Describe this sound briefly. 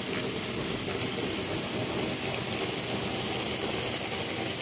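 N scale model train running on its track: the locomotives' motors whirring and the many flatcars' wheels rolling on the rails.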